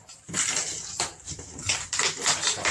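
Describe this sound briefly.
Packing tape being picked loose and peeled off a cardboard box, in several tearing, rasping bursts with sharp snaps of tape and cardboard.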